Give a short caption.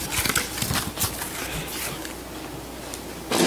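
Handling noise at a lectern with its microphone: a few scattered knocks and clicks and some soft rustling.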